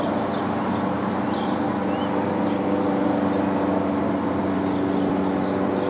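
Steady mechanical hum, like a distant engine, with several even tones held throughout. A few faint, short, high bird peeps come now and then.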